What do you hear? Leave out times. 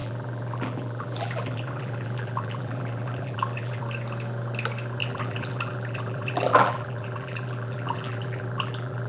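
Keurig K-Iced Essentials single-serve brewer on its over-ice cycle: the pump hums steadily while a thin stream of hot water trickles and drips onto ice cubes in a glass. Small clicks and ticks come from the ice throughout.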